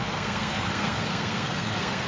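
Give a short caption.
Claas Lexion 560 combine harvester threshing soybeans: its diesel engine and threshing machinery running steadily, growing gradually louder as the machine comes closer.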